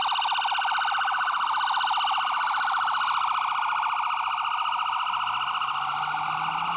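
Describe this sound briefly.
Ambulance siren passing close by: a fast warble that dips slightly in pitch as it goes past.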